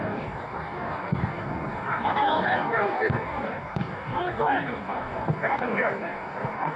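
A football kicked on a grass pitch several times, with sharp thuds; the loudest kick comes about three and a half seconds in. Players shout in between.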